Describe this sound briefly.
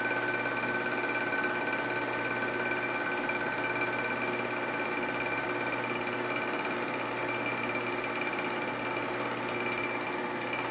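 Vertical milling machine running with a steady whine as its cutter takes a light finishing cut in an aluminium Harley-Davidson knucklehead crankcase, the work turned slowly on a hand-cranked rotary table.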